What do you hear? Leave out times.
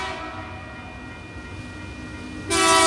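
Level crossing bell ringing steadily while a diesel freight train approaches, its horn sounding three short blasts.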